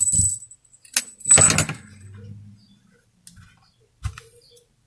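Handling noise of fabric pieces and sewing tools on a work table: a crackly rustle and a few sharp clicks in the first two seconds, then a single light knock about four seconds in.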